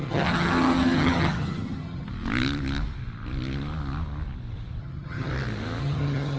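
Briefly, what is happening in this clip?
Motocross bike engines revving hard as the bikes ride past on a dirt track.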